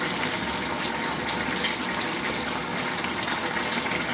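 Koorkka (Chinese potato) masala curry boiling hard in a pan: a steady bubbling hiss with a few small pops, the sauce boiling down toward a thick paste.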